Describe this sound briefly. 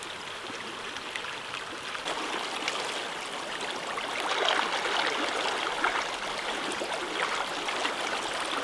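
Flowing mountain river water rushing over a shallow, rippled stretch.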